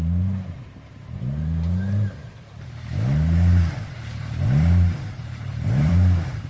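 Jeep Cherokee XJ's engine revving up and dropping back again and again, about once a second, as it is rocked while stuck in a mud hole.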